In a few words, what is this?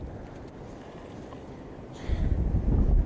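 wind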